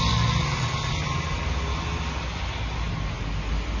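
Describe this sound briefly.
Cars driving past on a wet, flooded road: engine noise over a steady hiss of tyres and water.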